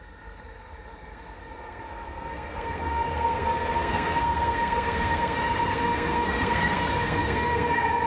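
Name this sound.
freight train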